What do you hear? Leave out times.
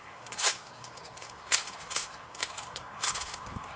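Bushbox XL folding stainless-steel pocket stove being unpacked and unfolded by hand: a series of sharp metallic clicks and clinks with brief ringing as its thin panels are opened out and snapped into place.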